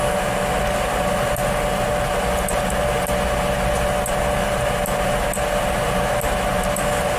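Steady background hum with a couple of faint steady tones in it, crossed by faint sharp ticks roughly once a second at irregular spacing.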